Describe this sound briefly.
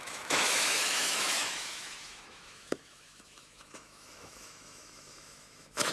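Firecracker fuses fizzing.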